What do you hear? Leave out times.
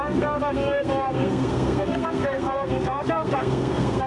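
Cabin sound of a DHC-8 Q400's Pratt & Whitney PW150A turboprops running at taxi power: a steady drone made of several tones.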